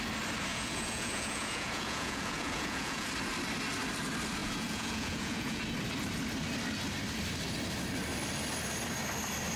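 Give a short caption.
A freight train of tank cars rolling past at close range: a steady rumble of wheels on the rails, with a few brief high-pitched squeals.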